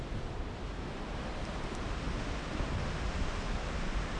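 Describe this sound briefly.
Rushing mountain creek: a steady hiss of fast water, with some low wind rumble on the microphone.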